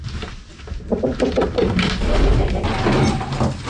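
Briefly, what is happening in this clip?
Chickens clucking and calling.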